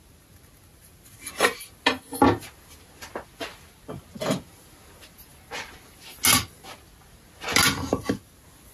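Steel rules being picked up and set down on a wooden workbench: a string of light knocks and rubs, with three sharper clacks in the second half.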